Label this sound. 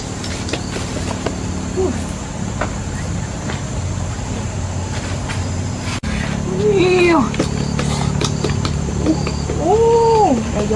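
human voice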